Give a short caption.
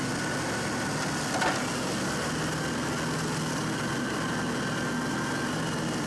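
Dixie Chopper zero-turn riding mower running steadily as its deck chops up and throws fallen leaves.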